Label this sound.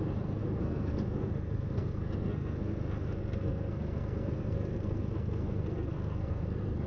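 vehicle engine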